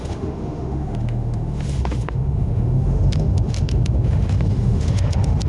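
Car interior noise while driving in city traffic: a steady low engine and road rumble that grows gradually louder, with a few faint light clicks.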